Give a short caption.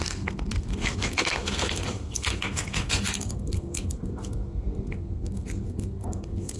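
Plastic lollipop wrappers and a Chupa Chups Crazy Dips pouch crinkling and tearing as hands handle them, in three bursts of rustling with quieter, scattered crackles between.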